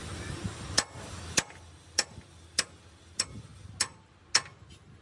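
A hammer tapping on the steel wheel hub of a heavy truck's rear axle: seven light, sharp metallic strikes at an even pace of roughly one every 0.6 seconds, starting about a second in.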